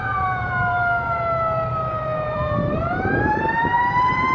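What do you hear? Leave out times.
Fire engine siren wailing as the engine approaches: several overlapping rising and falling wails.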